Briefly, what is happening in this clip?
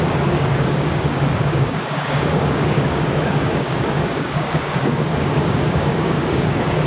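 Steady rush of wind and choppy sea water over the microphone, with a continuous low drone under it.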